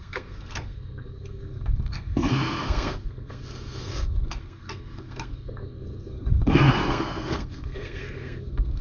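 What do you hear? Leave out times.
Hand-pumped hydraulic bottle jack in a scrap-metal press being worked with a long handle bar, compressing aluminium. Scattered clicks and knocks come from the pump strokes.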